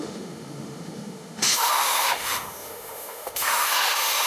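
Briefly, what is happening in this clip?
CNC plasma cutter torch cutting steel sheet.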